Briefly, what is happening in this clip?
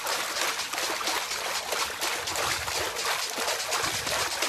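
Continuous splashing of shallow water in an inflatable paddling pool as legs kick rapidly up and down, a steady fast churning with no let-up.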